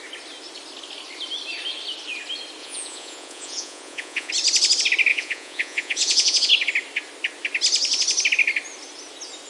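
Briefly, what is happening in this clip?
Songbirds singing.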